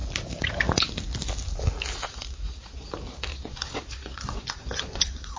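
Fried croquette bun being bitten into and chewed: faint crunching and chewing with many small clicks, and one sharper crunch about a second in.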